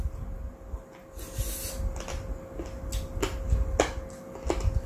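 Eating sounds from a person chewing a noodle dish close to the microphone: a run of short wet smacks and clicks, more of them in the second half, with a brief hiss about one and a half seconds in. A faint steady hum runs underneath.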